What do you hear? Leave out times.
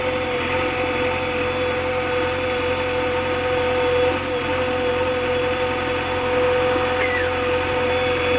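JCB 3DX backhoe loader's diesel engine running steadily with a constant whine while it scoops and dumps soil into a tractor trolley.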